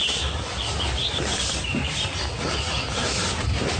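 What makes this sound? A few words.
bird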